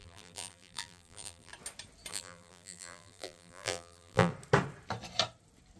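Utensils clinking and scraping in a frying pan as eggs go in with the sautéed tomato and onion. There are light clicks throughout and a cluster of louder knocks about four to five seconds in.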